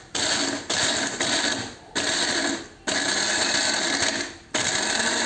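Electric blender grinding whole rice-field crabs to a paste, run in pulses: the motor starts abruptly, spins, and winds down, about six times, with the later runs lasting longer.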